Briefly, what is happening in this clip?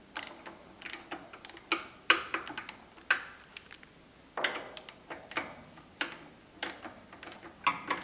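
Socket ratchet tightening bell-housing bolts into an engine, clicking in short irregular runs, mixed with scattered knocks of metal tools being handled.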